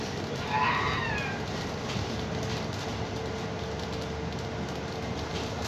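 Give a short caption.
Inside a moving bus.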